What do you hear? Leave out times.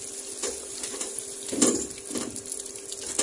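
Metal spatula scraping and knocking against a frying pan as food is stirred.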